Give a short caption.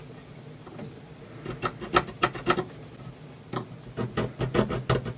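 Steel scriber scratching layout lines into a steel saw blade along a steel rule: many short scrapes and light clicks.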